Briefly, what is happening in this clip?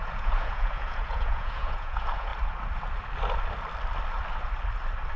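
Small waves lapping and splashing against shoreline rocks in a steady wash, with wind rumbling on the microphone.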